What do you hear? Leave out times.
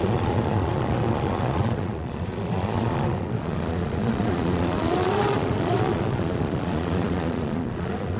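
Demolition derby car engines running hard and revving.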